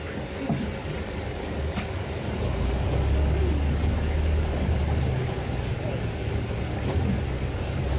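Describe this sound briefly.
Cabin noise on the upper deck of a Volvo B5LH hybrid double-decker bus: a steady low drone with a few short rattles and knocks.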